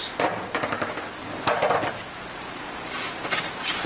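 Skateboard knocking against a concrete floor as it is set down and handled: several sharp clacks of the deck and wheels, the loudest about half a second and just under two seconds in.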